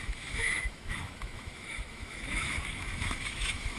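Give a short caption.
Snowboard sliding and scraping over hard-packed groomed snow, a steady hiss with a few sharper scrapes, under a low rumble of wind on the microphone.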